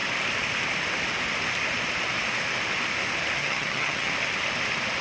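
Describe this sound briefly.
Steady rush of running water in a koi pond, an even hiss that does not change.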